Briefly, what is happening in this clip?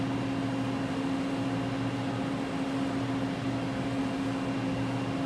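Steady machine hum over a hiss.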